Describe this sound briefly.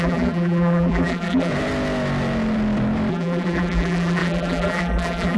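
Pontiac GTO race car's V8 engine running hard at racing speed, heard from inside the cockpit.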